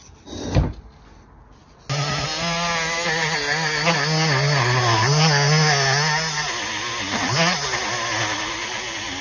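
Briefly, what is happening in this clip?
Rotary tool fitted with a brass wire brush spinning against an aluminium piston crown, scrubbing off carbon deposits. Its motor pitch wavers as the brush bears on the metal.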